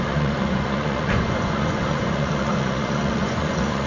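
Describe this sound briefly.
Evaporative (swamp) cooler switched on and running, a steady motor hum with a rush of air, a sign that its repaired wiring works.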